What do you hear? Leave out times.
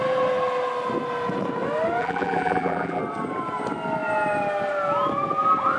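Fire engine sirens on passing fire trucks.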